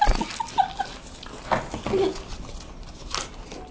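Chocolate wrappers crinkling and tearing as they are unwrapped, in scattered crackles, after a few short giggles in the first second.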